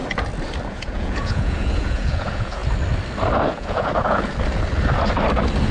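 Wind rumbling on the microphone of a mountain bike riding down a trail, with tyre noise and short rattles from the bike over the ground.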